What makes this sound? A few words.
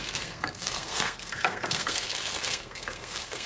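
plastic bag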